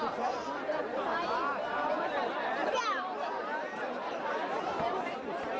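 Chatter of an audience: many voices talking over one another at once, with no single speaker standing out.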